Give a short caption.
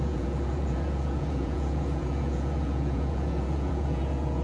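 Bobcat 337 compact excavator's diesel engine running steadily, heard from the operator's cab, with a strong low hum.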